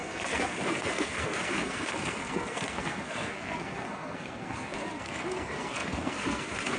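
Water splashing and sloshing as a dog wades and paddles through a shallow river, with the stream's running water behind.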